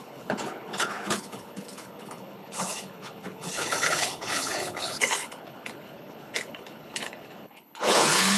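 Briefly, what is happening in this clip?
Wooden parts and tools handled on a table-saw crosscut sled: scattered knocks, clicks and rubbing.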